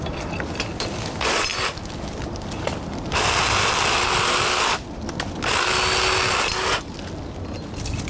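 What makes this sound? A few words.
chainsaw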